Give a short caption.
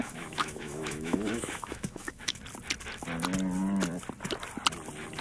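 Bulldog howling with its head thrown back.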